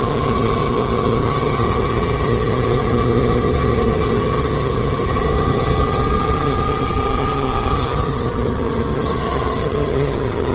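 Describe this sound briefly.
Talaria Sting R MX4 electric dirt bike's motor whining while riding.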